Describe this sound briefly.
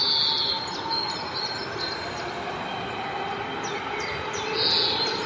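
Small birds chirping and singing throughout, with a few louder short calls.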